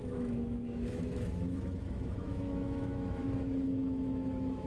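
Mining haul truck's diesel engine running while driving, heard from inside the cab: a steady low drone with a humming tone that shifts slightly in pitch a few times.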